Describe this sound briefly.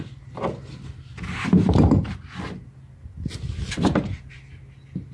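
Handling sounds from a padded kayak seat with a metal frame being moved against the plastic hull: several separate rubs and dull knocks.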